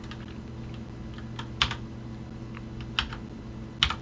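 A few faint, scattered keystrokes on a computer keyboard's number pad, the clearest a little before the two-second mark and about three seconds in, over a low steady hum. The numpad keys are not registering.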